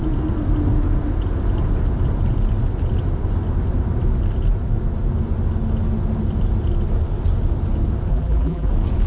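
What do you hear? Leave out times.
Steady engine and road-tyre rumble of a car driving, heard from inside the cabin.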